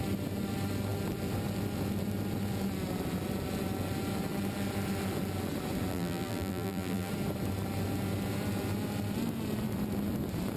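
DJI Phantom 2 quadcopter's four electric motors and propellers running with a steady, loud drone, heard up close from the GoPro mounted on it. The pitch wavers a little near the end as the drone comes down low over the lawn.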